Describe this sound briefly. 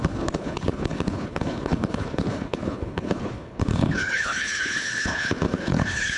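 Piggy Bomb 300 firework cake firing a rapid, continuous run of shots that pop and crackle as they burst.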